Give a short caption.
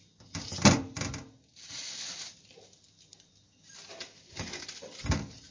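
Irregular clicks and knocks of a small knife cutting through guava and pieces and utensils knocking against a ceramic bowl.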